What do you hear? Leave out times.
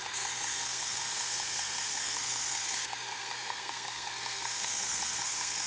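2x72 belt grinder running at low speed, 25% on its variable-speed drive, with a steady motor hum and whine.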